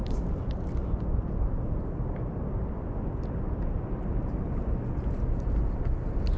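Wind buffeting the microphone: a steady, uneven low rumble, with a few faint clicks.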